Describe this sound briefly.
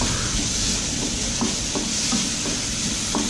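Spice paste sizzling as it fries in a little oil in a frying pan, stirred with a spatula that scrapes and taps against the pan.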